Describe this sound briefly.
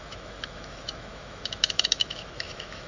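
Scattered light clicks and taps over a faint steady hiss.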